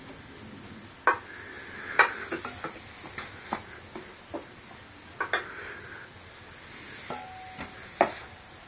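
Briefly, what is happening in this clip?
Irregular sharp clicks, taps and light plastic rattling from a Binger Clinger wobble toy as it is knocked about and rocks on its weighted base.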